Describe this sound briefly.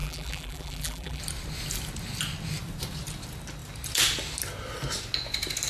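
Close-up chewing and small eating noises, with scattered light clicks of a fork at the plate.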